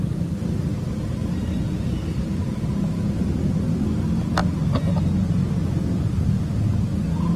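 Steady low outdoor rumble, with a few sharp clicks about four and a half seconds in.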